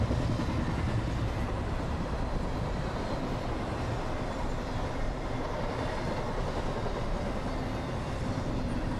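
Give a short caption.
CSX freight train's cars rolling past, a steady rumble of steel wheels on the rails.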